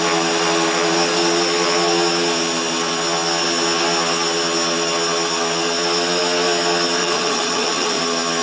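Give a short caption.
Tricopter's brushless electric motors and propellers whining in flight, heard close from the onboard camera, the pitch wavering up and down.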